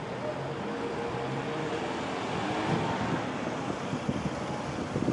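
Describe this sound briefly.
Street traffic noise: a pickup truck passing close by and pulling away, over a steady background of town traffic.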